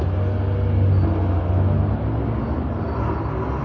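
Steady low background rumble, with no distinct clicks or knocks standing out.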